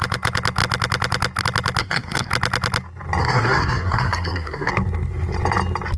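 A paintball marker firing a rapid string of shots, about a dozen a second, for about three seconds. A rushing noise follows for about three seconds.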